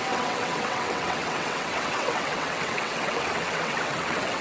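Swollen, muddy floodwater rushing fast through a channel: a steady, dense rush of water that does not let up.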